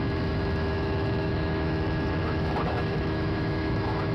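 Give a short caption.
Aircraft cabin noise during the climb after takeoff: the engines running at high power as a loud, steady rush with several steady humming tones through it.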